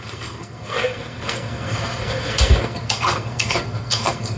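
A man drinking from a large mug close to the microphone: quiet sips and swallows, with a low thump about two and a half seconds in and a few short mouth clicks after it.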